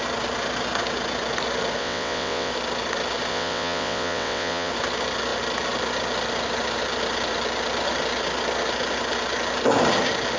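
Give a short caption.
Military truck's diesel engine running steadily at low revs as the truck creeps along the railway flat wagons.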